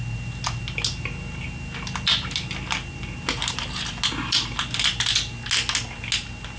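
Super sour mango chewing gum being chewed: scattered small mouth clicks and smacks over a steady low hum.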